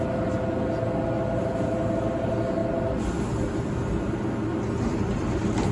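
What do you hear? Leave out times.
A tram standing at a platform, humming steadily.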